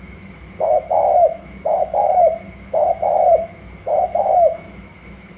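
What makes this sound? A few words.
dove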